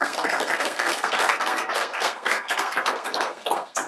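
Audience applauding; the clapping starts suddenly and fades out near the end.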